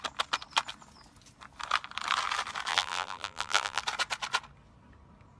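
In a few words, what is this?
pops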